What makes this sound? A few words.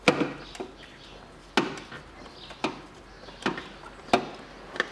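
plastic car parts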